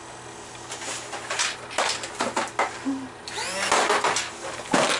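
Plastic toy blasters being handled and fired: a series of sharp clacks and knocks, the two loudest about four and five seconds in.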